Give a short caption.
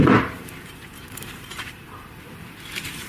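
Workshop tool sounds: scattered knocks and clatter of handling.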